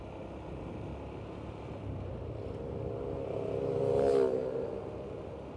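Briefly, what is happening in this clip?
Motorcycle riding along a road, with steady engine, wind and road noise.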